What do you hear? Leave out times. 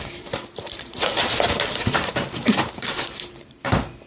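Chewing-gum pack and wrappers crinkling and tearing as they are handled, in irregular crackly bursts with a few sharp knocks.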